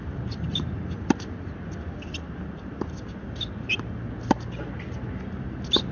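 Tennis ball being struck by rackets and bouncing on a hard court during a rally: five sharp pops about every one and a half seconds, the loudest near the start and about two-thirds of the way through, over a steady low background rumble.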